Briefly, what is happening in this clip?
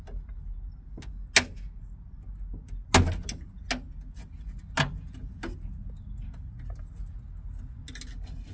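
Irregular sharp clicks and knocks as an old window frame on a Fiat 126 door window is levered with a screwdriver and pulled loose by hand.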